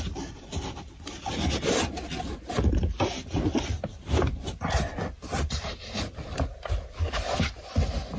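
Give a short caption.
Hands working seat-belt buckles through the slots of a car's fabric rear seat cushion and shifting the cushion: irregular rubbing and scuffing of fabric and plastic, with scattered knocks.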